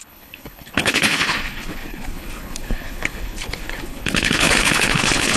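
Automatic machine-gun fire in long rapid bursts. After a short lull it starts about a second in, and turns louder and denser about four and a half seconds in.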